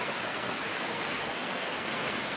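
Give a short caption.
Muddy floodwater rushing in a swollen channel.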